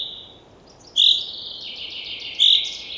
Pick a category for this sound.
Sound effects > Animals